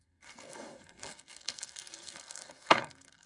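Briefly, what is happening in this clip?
Clear plastic zip-top bag crinkling as a necklace is slipped in and the bag is pressed shut between the fingers.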